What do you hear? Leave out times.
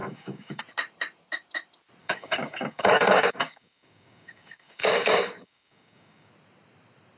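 Steel-tip darts striking a bristle dartboard.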